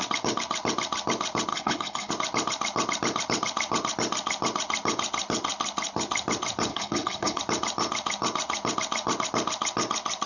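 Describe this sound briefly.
Scale model of Carl Benz's 1885 single-cylinder engine running steadily.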